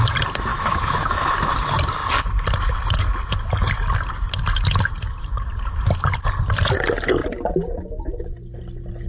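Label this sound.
pool water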